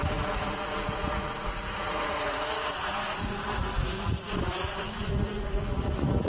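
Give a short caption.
DJI Mavic Pro quadcopter's propellers buzzing overhead, the pitch wavering up and down as the motors change speed.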